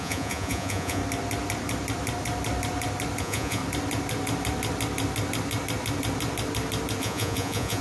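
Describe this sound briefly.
Siemens front-loading washing machine running its wool wash, the drum turning with a rapid, even clicking over a low motor hum.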